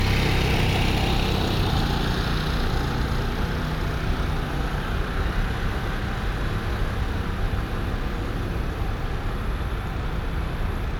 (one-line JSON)
{"title": "精忠新村, East Dist., Hsinchu City - in the old community alley", "date": "2017-10-06 18:00:00", "description": "Has been removed in the old community alley, traffic sound, The school bells, Binaural recordings, Sony PCM D100+ Soundman OKM II", "latitude": "24.80", "longitude": "120.99", "altitude": "56", "timezone": "Asia/Taipei"}